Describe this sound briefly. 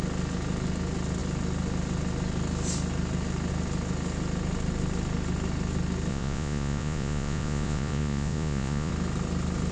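Bus engine running steadily under way, heard from inside the passenger saloon: a loud, even drone.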